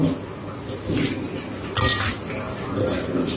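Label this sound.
salad tossing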